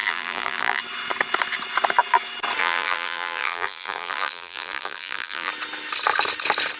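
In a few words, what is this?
file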